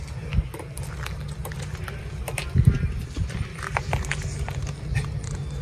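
A cat clambering about inside stacked black plastic crates, making scattered knocks and scrapes on the plastic, with one louder thump nearly three seconds in. A low steady rumble runs underneath.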